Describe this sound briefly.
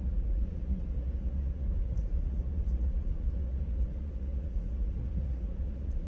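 Car driving on a wet road: a steady low rumble of engine and tyres.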